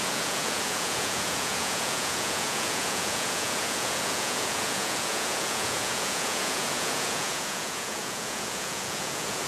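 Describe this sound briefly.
Tukad Cepung waterfall pouring into a rock cave, together with the stream cascading below it.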